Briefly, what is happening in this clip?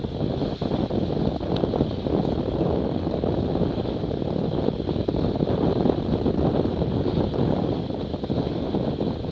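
Steady wind noise on the microphone of a camera aboard a Cirrus F18 catamaran sailing fast, mixed with water and spray running past the hulls.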